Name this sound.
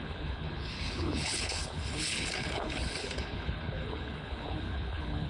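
frying pan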